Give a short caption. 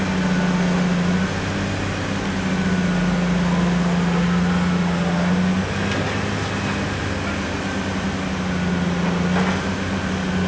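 Heavy diesel engine of a Bauer MC 64 crawler crane running steadily, a low drone whose pitch shifts and dips briefly now and then as the load changes.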